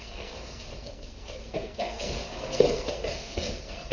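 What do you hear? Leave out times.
A dog moving about on a carpeted floor, with scattered soft knocks from its feet and the bowl, and a quiet voice now and then.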